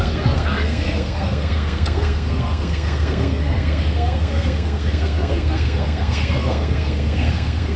Mildenberg, Zehdenick, Germany - chaos communication camp 2015, am see
at the bathing spot, an der badestelle des ziegeleiparks mildenberg; recorded in occasion of the 2015th chaos communication camp, aufgenommen ebenda